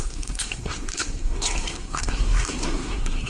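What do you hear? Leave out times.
A person chewing tender cooked lamb close to the microphone, with small irregular mouth clicks.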